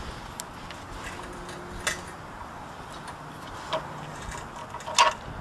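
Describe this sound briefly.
About six sharp, scattered clicks, metal on metal, from handling the throttle lever and handlebar frame of a two-man post hole auger. The engine is not running.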